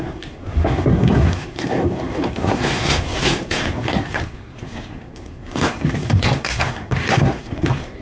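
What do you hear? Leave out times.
Cardboard boxes and packaging being handled and pulled apart: irregular scraping, rustling and crinkling.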